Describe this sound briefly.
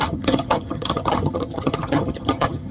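Draper Expert hand nibbler biting through a titanium scooter handlebar: a sharp metallic click with each squeeze of the handles as it punches out the slot.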